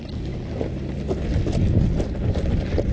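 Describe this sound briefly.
Mercedes-Benz G 500's twin-turbo V8 running at low revs under load as it crawls up a loose rocky slope, with its tyres crunching and crackling over gravel and stones.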